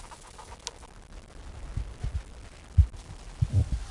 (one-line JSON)
{"title": "ramassage de fleur de sel loi", "description": "enregistré lor du tournage fleur de sel darnaud selignac", "latitude": "46.22", "longitude": "-1.44", "altitude": "1", "timezone": "Europe/Berlin"}